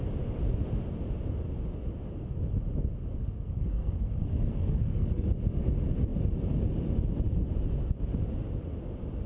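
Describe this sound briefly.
Airflow buffeting the microphone of a paraglider's harness-mounted camera in flight: a loud, steady, low wind rumble.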